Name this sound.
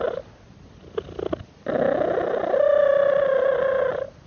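cat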